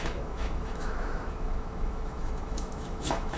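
A kitchen knife slicing through a kimbap roll onto a bamboo cutting board, with a few soft cuts and taps of the blade, two of them near the end.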